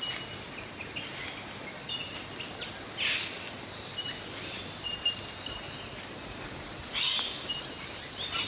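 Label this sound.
bird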